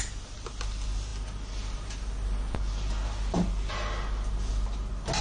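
A single sharp click of an RJ45 network-cable plug snapping into the socket on the back of an indoor video-intercom monitor, followed by a few faint clicks from handling the cable over a low steady hum.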